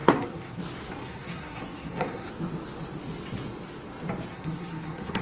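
Hands pressing the edge of a silicone membrane into the frame of a 3D vacuum sublimation heat press: one sharp click just after the start, then faint scattered ticks and rubbing.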